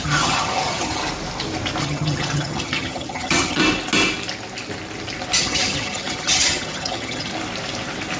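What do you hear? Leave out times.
Chicken gravy bubbling and sizzling in a kadai while a metal spatula stirs and scrapes the pan.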